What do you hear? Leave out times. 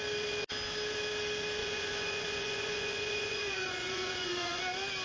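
Table-mounted router running at high speed with a steady whine as boards are fed past the bit to cut panel grooves. The pitch drops and wavers under load during each pass, four passes in all, and rises back to a steady pitch between them.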